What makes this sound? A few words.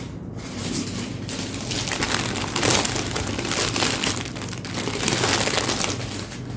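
packaging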